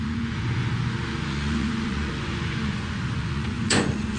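Hex key working the set screw of a laser engraver's gantry drive-shaft coupler loose, with two sharp metallic clicks near the end as the screw breaks free, over a steady low hum.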